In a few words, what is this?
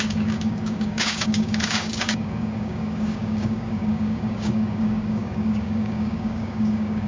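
kitchen appliance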